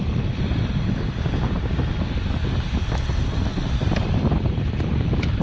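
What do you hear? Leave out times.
Wind buffeting a small action-camera microphone: a steady low rumble, with a few faint knocks from hands and rope handling close by.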